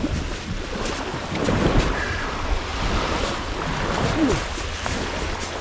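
Shallow water running down a narrow hand-dug trench in a sand bar into Lake Superior, with small waves washing on the shore. Wind buffets the microphone throughout.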